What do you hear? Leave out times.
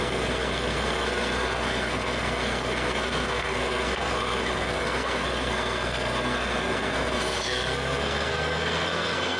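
Truck-mounted borewell drilling rig running steadily as it drills: a continuous engine drone.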